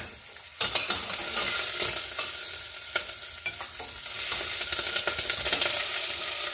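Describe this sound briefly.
Raw chicken pieces sizzling as they are dropped into a hot steel pot.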